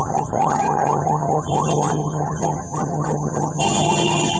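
Police car siren in fast yelp mode: quick rising sweeps, about four a second, fading out about three seconds in.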